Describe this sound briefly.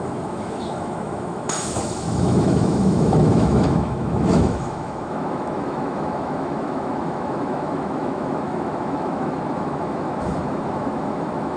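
Inside an electric train carriage.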